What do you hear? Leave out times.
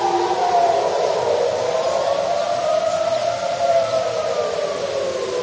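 Civil-defence air-raid sirens wailing, several at once and out of step, each slowly rising and falling in pitch: a rocket-attack warning.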